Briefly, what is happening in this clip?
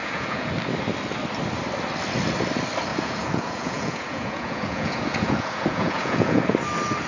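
Heavy diesel earthmoving machinery running, its engine noise changing abruptly a few times.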